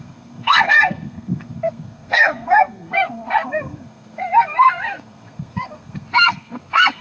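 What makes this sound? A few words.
dog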